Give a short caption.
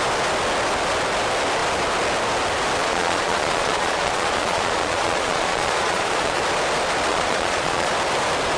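Loud, steady FM static hiss from the Icom ID-5100 transceiver's speaker with the squelch open, tuned to PO-101's 145.905 MHz downlink. The hiss means no satellite signal is being received.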